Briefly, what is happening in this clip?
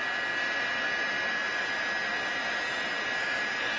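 Embossing heat tool running steadily, blowing hot air with a fan's rush and a steady high whine, melting gold embossing powder on cardstock.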